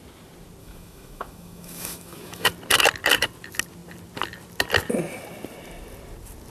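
Bolt of a Ruger Precision Rifle being cycled after a shot: a quick series of sharp metallic clicks and clacks about two to five seconds in, as the bolt is lifted, drawn back and run home to chamber the next 6.5 Creedmoor round.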